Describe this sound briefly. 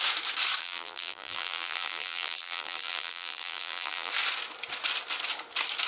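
Parchment paper crinkling and rustling steadily as cookie dough is rolled out between two sheets, with a few dull knocks on the counter.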